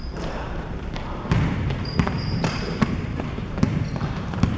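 A basketball bouncing on a hardwood court in sharp thuds, irregular at first and then spaced about every half-second to second as the ball is dribbled, with short sneaker squeaks on the floor.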